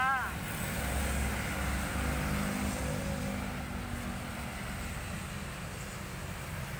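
Street traffic: a motor vehicle's engine passing close by, loudest in the first half, over a steady low rumble of road traffic.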